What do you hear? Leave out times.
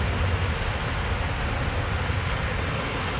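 Jet engines of a twin-engine wide-body airliner running at high power as it rolls along a wet runway.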